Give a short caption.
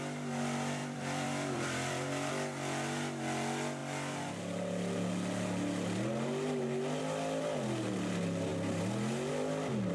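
A mud truck's engine revving hard under load as it drives through a deep mud pit.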